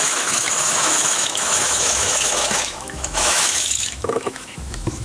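Dry rigatoni rattling as it is poured from a cardboard box into a pot of water, in two pours, the second short and ending about three and a half seconds in.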